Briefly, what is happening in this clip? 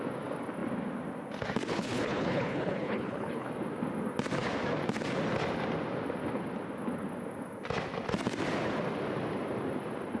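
Aerial firework shells bursting one after another in a dense barrage of loud bangs, the echoes of each running into the next.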